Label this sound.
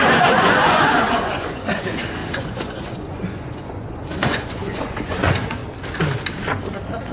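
audience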